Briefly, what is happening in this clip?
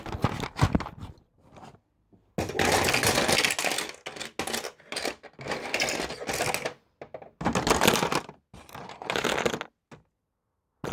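Handling noise from a phone held close to the body: fabric rubbing and scraping over the microphone in irregular rustling stretches, with a few knocks and thunks.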